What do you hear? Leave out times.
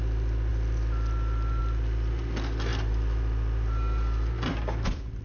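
Heavy equipment engine running steadily under load while The Beak concrete-removal attachment works.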